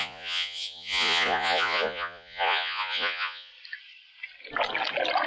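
Shallow tide-pool water splashing and trickling as a gloved hand and tongs rummage in it among the rocks. It comes in irregular bursts, with a short lull about three and a half seconds in.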